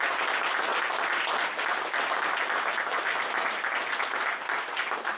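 Audience applauding, dense clapping that slowly thins and fades toward the end.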